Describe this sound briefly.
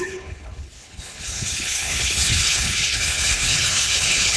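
Narrow-gauge steam locomotive departing: two short whistle blasts.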